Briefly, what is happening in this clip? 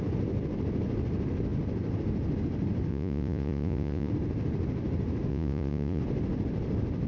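Helicopter in level flight: loud, steady rotor and engine noise, a low rumble that does not change.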